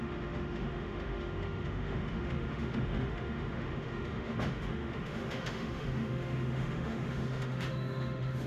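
Office multifunction colour copier printing a full-colour copy: a steady mechanical whirr and hum. A few light clicks come from about four and a half seconds in, with a short high tone about seven and a half seconds in.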